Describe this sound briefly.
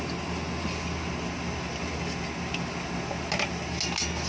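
Light plastic clicks and knocks as a small plastic cup and ladle scoop thick batter and tap against a plastic mixing bowl.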